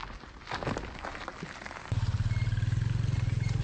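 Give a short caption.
Wind rumbling on a handlebar-mounted microphone while a loaded touring bicycle is ridden over a rough dirt road, with many small rattles and clicks from the bike and the gravel.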